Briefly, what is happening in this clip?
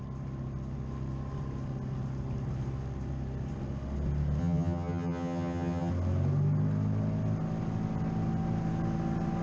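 A skiff's outboard motor running under way and accelerating, its pitch climbing in several steps as the boat picks up speed.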